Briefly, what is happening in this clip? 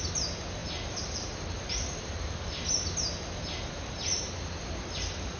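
Outdoor ambience of a steady, high-pitched insect drone, such as crickets or cicadas, with small birds giving short, high chirps again and again throughout.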